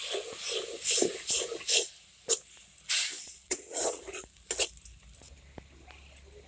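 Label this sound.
frying pan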